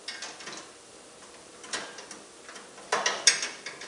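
Socket ratchet wrench clicking in short runs as a bracket bolt is turned and tightened, with light metal clinks; the loudest run of clicks comes about three seconds in.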